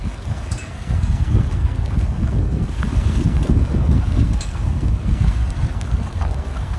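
Wind buffeting the microphone in a low, uneven rumble, over choppy water washing against a concrete seawall.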